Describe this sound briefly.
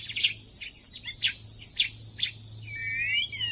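Songbirds singing and calling in varied whistled phrases and quick chirps.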